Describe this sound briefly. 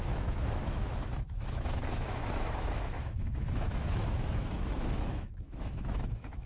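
Skis carving hard on packed snow, heard from a camera mounted low by the skis, with wind buffeting the microphone.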